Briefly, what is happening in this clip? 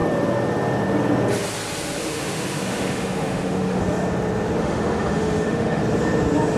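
Hankyu Kyo-train, a converted 6300-series electric train, pulling out of the platform: steady running and wheel noise on the rails.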